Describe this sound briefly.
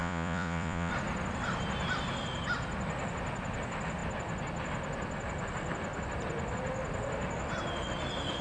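Freight train of covered hopper cars rolling by on the track with a steady rumble and rattle.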